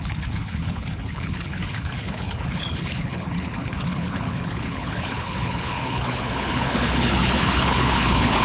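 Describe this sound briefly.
A car driving past on a rain-soaked street.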